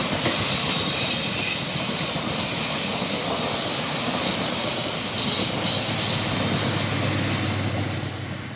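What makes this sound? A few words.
train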